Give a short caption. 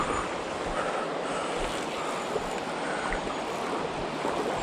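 Steady rushing of a shallow, fast mountain river running over a gravel and stone bed.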